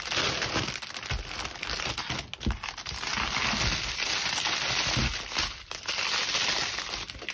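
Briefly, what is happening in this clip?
Small plastic bags of diamond-painting drills being picked up and handled, crinkling.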